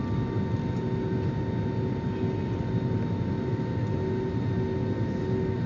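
Steady cabin noise of a jet airliner taxiing after landing: the engines running at low power under a constant hum of steady tones, heard from inside the passenger cabin.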